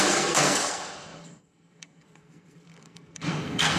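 A water-filled 26-gauge steel open-head pail dropped 83 inches in a drop test slams onto the steel floor plate once, about half a second in, and the noise dies away over the next second. Near the end there is a knock as the dented pail is handled.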